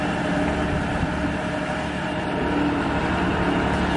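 Fishing boat's motor running steadily under way, an even hum with a low rumble underneath.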